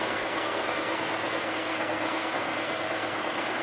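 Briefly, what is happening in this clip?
Vintage farm tractor engines running steadily as they plough a field.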